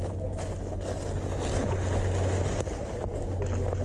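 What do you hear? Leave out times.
Footsteps crunching and brush rustling as someone moves through dry leaf litter and undergrowth, a dense run of crackles and scrapes.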